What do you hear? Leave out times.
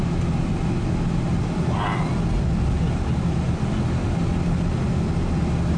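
Steady low drone of a vehicle's engine and road noise, heard from inside while driving.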